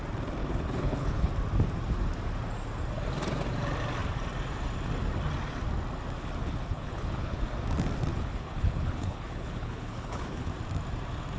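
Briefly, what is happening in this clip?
Riding noise from a Gilera Fuoco three-wheeled scooter on the move: a steady low rush of wind over the microphone with engine and road noise underneath.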